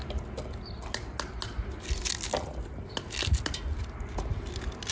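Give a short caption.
Pomegranates being cut with knives and torn open by hand over an enamel basin.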